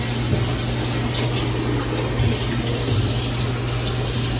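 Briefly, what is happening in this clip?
Pan of thick red chili sauce simmering and being stirred with a spoon: a steady, soft bubbling hiss with a few faint scrapes, over a steady low hum.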